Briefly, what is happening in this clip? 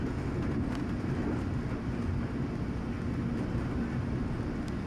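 Steady rumble of a commuter train running along the track, heard from inside a 1978 Hawker Siddeley Canada bilevel coach.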